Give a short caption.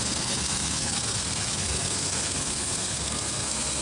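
Rotating impact sprinklers spraying water across a concrete roof.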